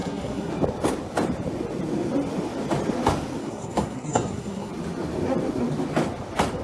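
Ex-London Underground 1938 tube stock train (Island Line Class 483) rolling slowly into the platform. A low rumble runs under irregular sharp clacks of wheels over rail joints, and a brief high squeal comes about three and a half seconds in.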